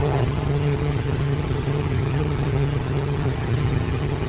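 Twin Yanmar diesel engines of a power catamaran running steadily with both in reverse gear: a steady low drone.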